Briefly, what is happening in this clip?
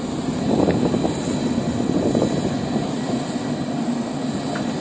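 Jet turbine noise on a flight line: a steady rumble with a constant high whine.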